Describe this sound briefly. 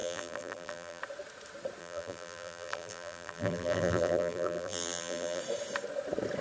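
Scuba regulator breathing heard underwater.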